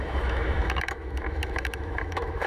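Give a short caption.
Wind rushing over a handlebar-mounted action camera, with a road bike's tyres rumbling on rough asphalt and frequent small clicks and rattles.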